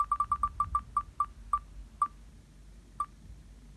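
Spinning name-picker wheel on a computer making its short, pitched tick as each segment passes the pointer. The ticks come quickly at first and space out steadily as the wheel slows, the last one a little over three seconds in as it comes to rest.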